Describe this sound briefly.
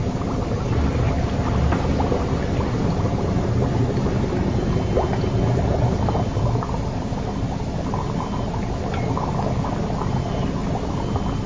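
Dry ice bubbling in water, a steady boiling-like burble with scattered small pops, as the solid carbon dioxide turns to gas.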